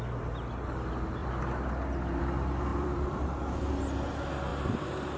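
Steady low engine drone, holding an even pitch throughout.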